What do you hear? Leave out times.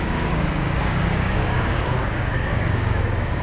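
A road vehicle driving past.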